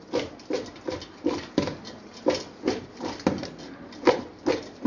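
Boiled cassava chunks tossed in a steel pot by hand, knocking against the pot's sides in a steady rhythm of about two or three beats a second as a hot tempering is mixed through them.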